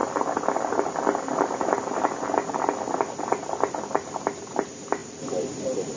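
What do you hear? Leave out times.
Scattered applause from spectators at a skeet range, following a shot.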